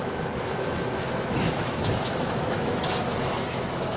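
Interior noise of a Wright-bodied Volvo double-decker bus on the move: a steady rumble of engine and road, with a couple of brief rattles from the fittings.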